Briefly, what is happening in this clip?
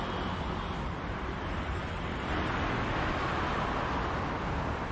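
Steady traffic noise on a busy city street: a continuous low rumble of vehicle engines.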